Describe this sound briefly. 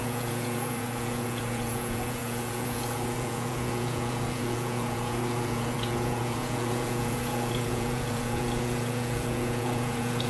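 Crankshaft grinder running steadily, grinding a journal on a BSA A65 crankshaft to final size: a steady motor hum with a hiss over it.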